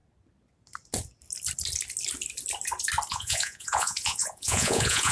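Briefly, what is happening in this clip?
Water in a bathroom sink: a sharp click.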